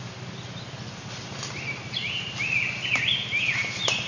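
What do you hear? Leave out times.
Wild birds chirping and calling.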